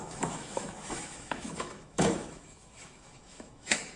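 A padded paper mailer being torn open and a wrapped turban pulled out: paper and packaging crackling and rustling in quick small clicks. There are two louder crinkles, one about two seconds in and one near the end.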